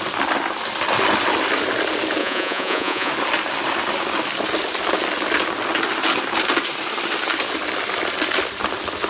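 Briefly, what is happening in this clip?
Upright vacuum cleaner running as it is pushed over cardboard, sucking up small hard debris, which clatters and clinks up through the machine.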